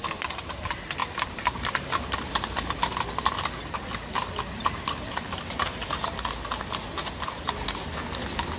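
Horse hooves clip-clopping on hard pavement: a quick, uneven run of hoof strikes, several a second, over a steady low rumble.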